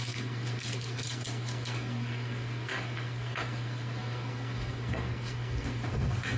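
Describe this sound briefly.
A dozen or so sharp light clicks and taps of small hard objects on a wooden tabletop, irregularly spaced, a couple of them with a brief high ring, over a steady low hum.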